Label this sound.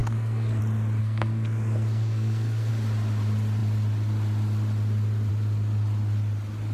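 jet ski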